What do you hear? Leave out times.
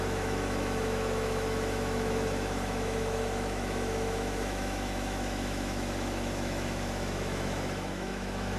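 John Deere 1025R compact tractor's three-cylinder diesel engine running steadily while the loader works dirt.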